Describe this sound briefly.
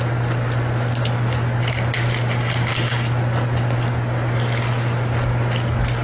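Close-up eating of crispy fried chicken: crunchy bites and chewing, with scattered sharp crackles of the crust. A steady low hum runs underneath.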